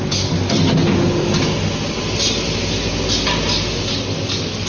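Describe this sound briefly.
JCB backhoe loader's diesel engine running steadily.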